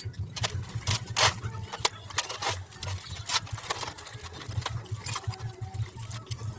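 Tractor differential parts being scrubbed by hand in a metal basin of wash fluid: splashing and rubbing, with scattered sharp clinks and knocks of metal on metal, over a steady low hum.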